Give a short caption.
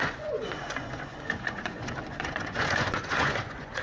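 Stiga Play Off table hockey game in play: the metal control rods clatter and the plastic players click against the puck and the rink boards.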